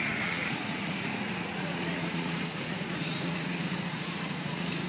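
Street traffic with motorbike engines running steadily and tyres hissing on a wet road.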